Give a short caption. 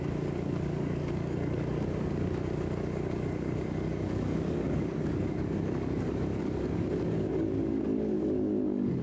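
Motorcycle engine running at road speed with a steady rush of wind and road noise.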